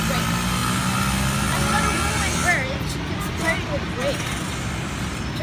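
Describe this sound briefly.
Steady low rumble of road traffic.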